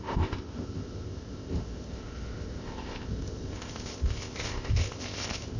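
Cooked ribs being torn apart by hand: soft crackling and wet tearing as the crusted meat pulls off the bones, busiest in the last couple of seconds. The meat comes off the bone easily, a sign that it is tender and well cooked.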